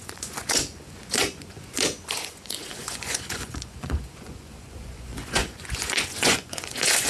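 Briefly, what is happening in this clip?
Hands kneading, pressing and stretching a large mass of glossy slime, giving a stream of sharp, sticky clicks and crackles in irregular runs, with a couple of brief lulls.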